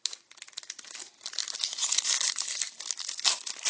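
Glossy wrapper of an Upper Deck Trilogy hockey card pack being crinkled and torn open by hand: light scattered rustles at first, then dense crinkling from about one and a half seconds in.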